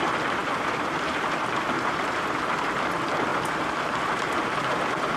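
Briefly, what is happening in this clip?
Steady rain falling, an even patter with fine drop ticks.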